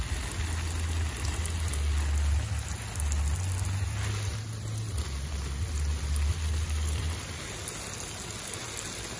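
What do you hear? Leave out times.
Steady hiss of falling water.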